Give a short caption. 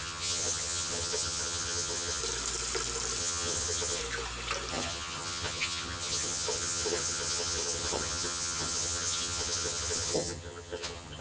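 Bathroom sink tap running, with water splashing as a face is rinsed with cupped hands.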